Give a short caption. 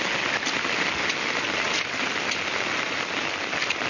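Rain falling, a steady even hiss with many small ticks through it.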